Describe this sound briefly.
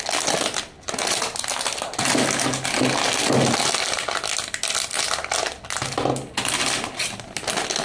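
Clear plastic parts bags crinkling and rustling as hands handle bagged CaDA motors, cables and a battery box, with a couple of louder knocks.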